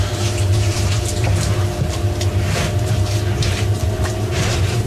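Spoon stirring thick flour-and-greens dough in a plastic mixing bowl, with scattered light clicks and scrapes of the spoon against the bowl. A steady low hum runs underneath.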